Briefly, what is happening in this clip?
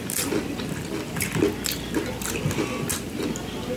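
Close-up chewing and crunching of loaded nachos made with Flamin' Hot Doritos tortilla chips, with irregular crisp crunches and wet mouth sounds.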